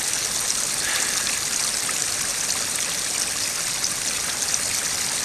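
A small forest creek running steadily, an even rush of water with no distinct splashes.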